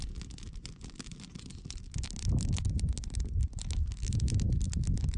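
Campfire burning with a steady run of sharp crackles and pops from the wood. Low rumbling gusts of wind buffet the microphone about two seconds in and again near the end.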